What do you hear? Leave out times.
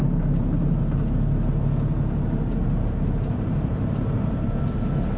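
Semi truck's diesel engine running steadily at low speed, heard from inside the cab, as the truck rolls slowly forward.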